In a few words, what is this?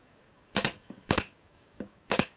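nail gun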